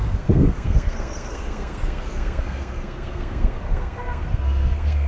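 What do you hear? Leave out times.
City street ambience: car traffic going by and gusts of wind rumbling on the microphone.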